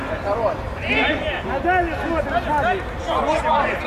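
Men shouting during play on a football pitch, with calls from players and the touchline.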